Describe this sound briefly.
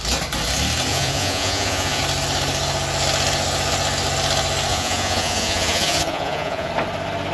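Classic air-cooled Porsche 911 flat-six running at a steady idle.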